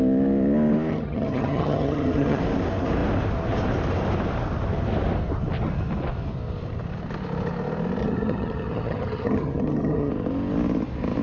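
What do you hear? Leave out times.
Dirt bike engine heard from on board while riding, its revs rising and falling over and over.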